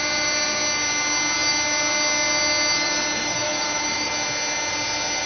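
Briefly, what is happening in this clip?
CNC router's VFD spindle whining steadily while an end mill cuts pockets in metal sheet.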